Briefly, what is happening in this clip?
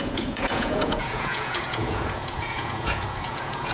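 Steel spanner clinking and clicking against the clamp bolts of a Bridgeport-type milling head as the bolts are worked, in irregular clusters of sharp metallic ticks with a short ring.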